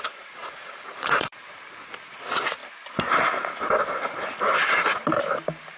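Boots crunching in packed snow and ski poles planting as a climber walks. The crunches are irregular, with a sharp double one about a second in and a cluster of steps near the middle.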